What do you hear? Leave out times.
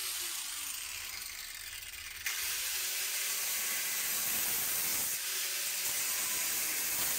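Angle grinder with a thin cutting disc cutting through the van's rotten steel wheel arch panel: a steady hiss of disc on sheet metal.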